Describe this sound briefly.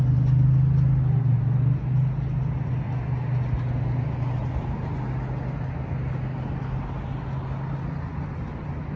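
Light road traffic.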